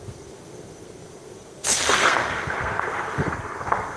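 A single shot from a scoped Blaser rifle fired prone, coming a little under two seconds in, followed by an echo that fades away over about two seconds.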